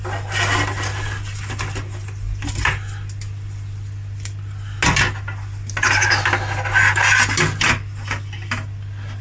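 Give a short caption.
Nylon mesh netting rustling and rubbing as it is worked over a plastic breeder-box frame, with scattered light clicks and taps of the plastic frame against the tabletop, over a steady low hum.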